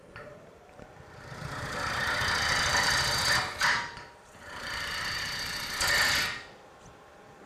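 Gouge cutting across the bottom of a spinning Bradford pear bowl blank on a wood lathe, facing off the bottom to remove a small check. The cutting hiss comes in two passes, with a sharp click between them about three and a half seconds in.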